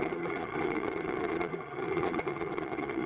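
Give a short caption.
Race-prepared Volvo 240 estate's engine heard from inside the stripped cabin, running hard under load.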